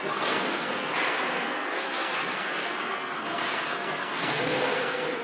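Ice hockey play in an arena: several sharp clacks of sticks and puck over the steady scrape of skates on the ice, with scattered shouts, echoing in the large rink.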